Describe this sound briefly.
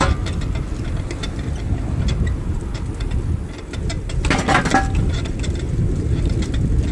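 Wind buffeting the microphone and road rumble from riding along a path.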